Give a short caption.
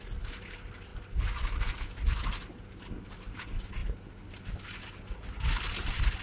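Cabin noise of a Tata diesel bus moving at road speed, heard from inside: a steady low engine drone under rattling and clattering of the bus body and fittings.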